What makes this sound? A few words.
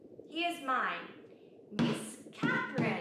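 hand drum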